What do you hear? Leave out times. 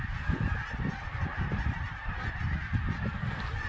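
A huge flock of Canada and snow geese calling overhead: a dense, unbroken chorus of honks with no single bird standing out. Wind gusts rumble on the microphone underneath.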